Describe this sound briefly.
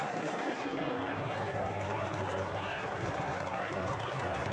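Demolition derby cars' engines running steadily in an arena, under a continuous wash of indistinct voices.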